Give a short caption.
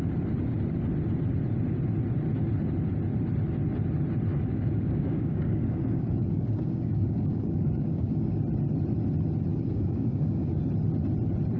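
Steady low roar inside the cabin of a Boeing 777-300ER in flight: its twin GE90-115B turbofans and the rush of air past the fuselage, with a faint steady hum above it.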